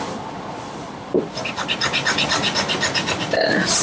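Pencil sketching on paper, a faint run of quick scratchy strokes after a light tap a little over a second in.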